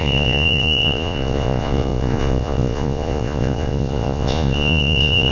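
US Elevator in-ground hydraulic elevator car rising, with a steady low hum and rumble from the ride. Two short high-pitched beeps sound about four seconds apart.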